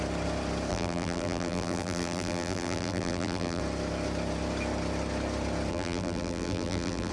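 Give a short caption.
Tractor engine running steadily at a constant speed.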